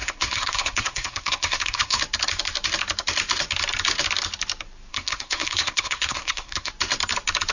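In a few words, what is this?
mechanical keyboard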